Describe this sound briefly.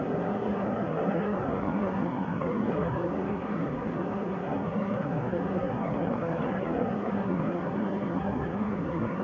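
Paramotor trike's two-stroke engine and propeller running at a steady cruise throttle, an even drone that holds the same level throughout.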